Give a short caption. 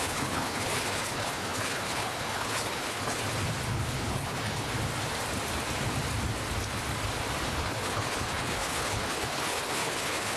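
Heavy rain pouring steadily on grass and ground.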